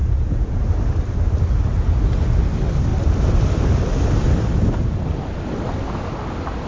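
Sea waves washing up against the boulders of a rock jetty, with wind buffeting the microphone. The surf swells about halfway through, then eases off.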